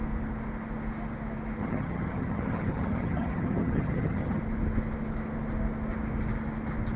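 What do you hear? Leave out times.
Diesel engine of a mobile truck crane running steadily at a constant pitch, with wind rumbling on the microphone.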